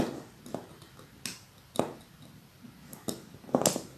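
About six small, sharp clicks and taps, spaced irregularly, from jumper-wire connectors and a USB cable being handled and plugged into a microcontroller board.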